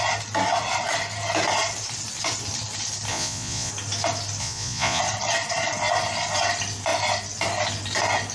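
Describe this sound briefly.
A spatula stirring and scraping in a metal kadhai of melting ghee, with irregular short scrapes and taps against the pan over a faint, steady sizzle as the ghee heats.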